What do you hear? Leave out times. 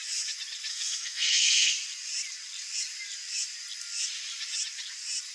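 Wild animal calls.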